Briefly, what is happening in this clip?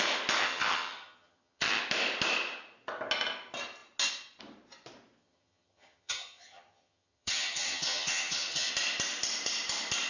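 Hand hammer and mallet blows on a 16-gauge cold-rolled steel fender panel laid over a sandbag, roughing in the fender shape.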